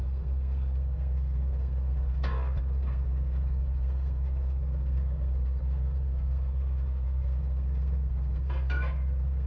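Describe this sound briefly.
Side-loader log truck's engine idling steadily.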